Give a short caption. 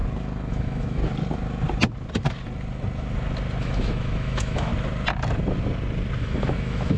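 A motor running steadily with a low hum, broken by repeated knocks and splashes as a hooked fish is hauled in over the side of the boat.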